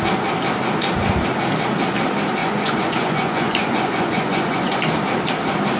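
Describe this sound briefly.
Eating at the table: scattered sharp clicks and light clatter of fingers and food on steel plates, with fried papad crisps being broken, over a steady background hiss.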